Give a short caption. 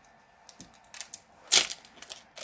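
Foil wrapper of a Pokémon card booster pack being torn open and crinkled in the hands, a string of short crackling rustles.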